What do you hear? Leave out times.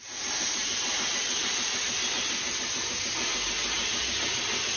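Air plasma cutter torch hissing steadily as it cuts through a flattened steel oil drum.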